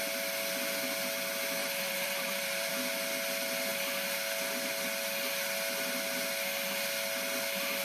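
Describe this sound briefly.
An LPKF 93s PCB milling machine milling the bottom copper layer of a double-sided circuit board: its spindle runs with a steady whine over the rush of the dust-suction fan. The level stays constant throughout.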